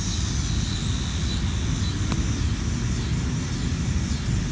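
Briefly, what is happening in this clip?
Steady low outdoor rumble.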